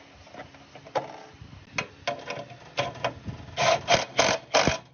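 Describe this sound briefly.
Irregular clicks, taps and knocks of small metal parts and hand tools being handled.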